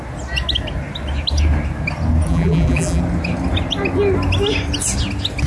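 Goldfinches chirping and twittering in short, scattered high calls, beginning about half a second in.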